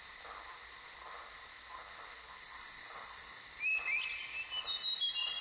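Crickets chirping in a steady, fast-pulsing chorus, with a short rising chirp about three and a half seconds in.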